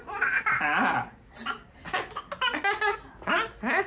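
A baby laughing in repeated short bursts, with a man laughing along.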